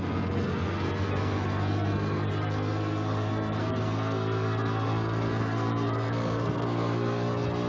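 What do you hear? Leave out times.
Yamaha underbone motorcycle's small single-cylinder engine running steadily while riding at a constant speed.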